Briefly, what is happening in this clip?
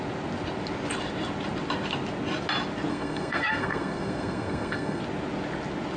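Steel knife and carving fork clinking against a china plate a few times while slicing a braised calf tongue.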